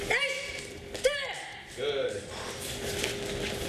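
Short voiced shouts, three times roughly a second apart, each rising and falling in pitch, with a sharp thud about a second in, from people doing martial-arts jump kicks on training mats.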